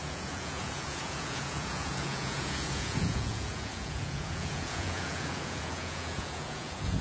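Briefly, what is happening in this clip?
Heavy rain falling steadily on a flooded street, with cars driving through the floodwater, their tyres throwing up spray, over a low rumble.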